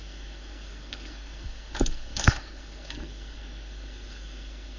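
Two sharp computer mouse clicks about one and a half seconds in, less than half a second apart, then a fainter click, over a low steady hum.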